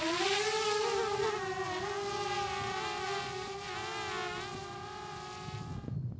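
Small quadcopter drone taking off: its propellers spin up with a whine that rises in pitch over about a second, then settle into a steady, slightly wavering buzz as it climbs. The sound cuts off suddenly near the end.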